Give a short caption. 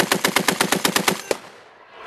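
M2 Browning .50 caliber heavy machine gun firing from a Humvee mount in long bursts of rapid, evenly spaced shots, about ten bursts with short pauses between them; some bursts are quieter than others.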